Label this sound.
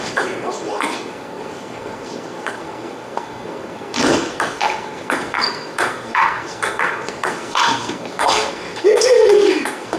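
table tennis ball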